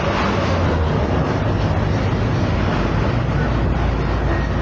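Gas torch flame hissing steadily as it heats the copper refrigerant tubing of an air-con coil.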